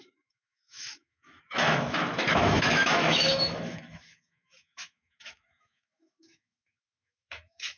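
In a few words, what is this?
door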